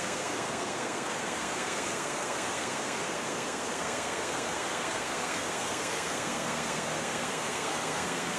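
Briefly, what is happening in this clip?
Steady wind rush on the microphone of an open flex-wing microlight in flight. Underneath it runs the faint drone of its Rotax 912 four-cylinder engine at cruise, shifting slightly in pitch.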